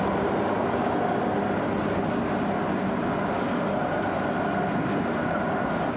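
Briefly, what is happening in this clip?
Train running along the track, most likely hauled by a diesel locomotive: a continuous rolling rumble from the rails.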